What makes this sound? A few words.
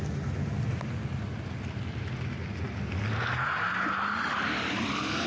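pickup truck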